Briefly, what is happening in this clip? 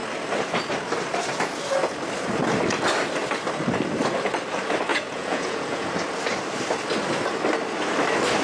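Wooden passenger coaches rolling past close by, their wheels clicking and clattering over the rail joints in an irregular clickety-clack over a steady rumble.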